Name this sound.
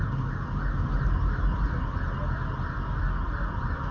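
siren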